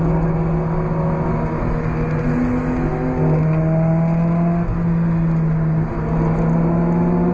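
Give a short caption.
In-car sound of a Lotus Elise 111R's Toyota 2ZZ-GE four-cylinder engine running hard at high revs through a Larini sports exhaust.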